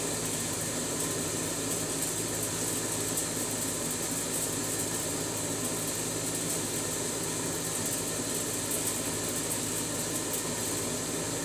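Cotton candy machine running steadily, its spinner head driven by the motor at full speed with the gas burner lit: a constant hum under a steady hiss.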